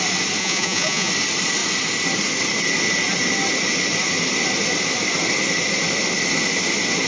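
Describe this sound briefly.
Large sawmill band saw running steadily and cutting through a log fed on a carriage, giving an unbroken noise with a steady high tone.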